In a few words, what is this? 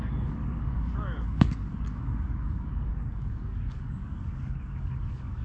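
foam weapon strikes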